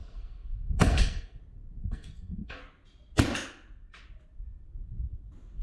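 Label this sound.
air pistol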